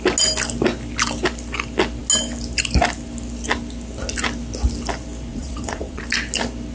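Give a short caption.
A person chewing beef tripe up close.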